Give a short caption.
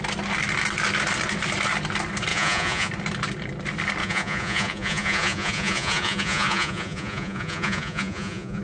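Paper napkin rustling and crinkling as hands press and fold it over a hot cheese crisp on a paper plate, blotting off the grease. Irregular, with many small crackles.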